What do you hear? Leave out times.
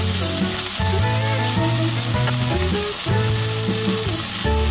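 Flour-dusted oysters sizzling in a nonstick frying pan.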